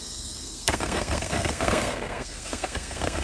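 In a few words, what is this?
blowtorch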